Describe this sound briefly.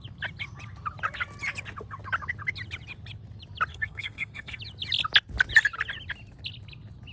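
Chickens clucking softly in short bursts while they feed, with many sharp taps as their beaks peck grain off hard dirt right by the microphone.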